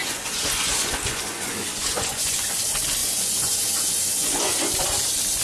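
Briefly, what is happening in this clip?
Kitchen tap running into the sink.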